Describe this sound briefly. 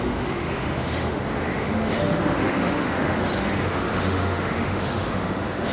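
Birds calling.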